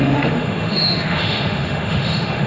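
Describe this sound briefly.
Pizza cutter wheel rolling through a soft naan on a ceramic platter.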